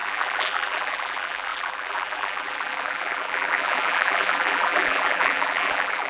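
Audience applauding steadily, starting all at once and fading out near the end.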